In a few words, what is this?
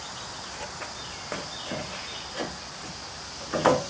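hand work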